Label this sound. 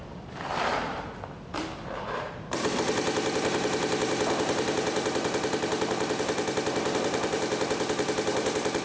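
paintball marker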